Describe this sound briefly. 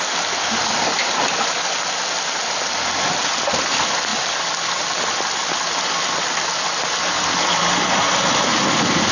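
Steady rush of creek water, with a Mercedes-Benz G-Class off-roader's engine running low beneath it as the vehicle crawls through the stream bed.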